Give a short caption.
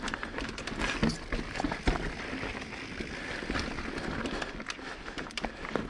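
Full-suspension 29er mountain bike descending a rocky trail: tyres rolling and knocking over rock amid a steady rush of noise, with frequent clatter and rattle from the bike and pedals scraping on rock.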